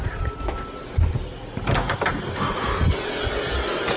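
Wooden interior door being opened by hand: a sharp click of the latch about two seconds in, among low bumps of footsteps and handling.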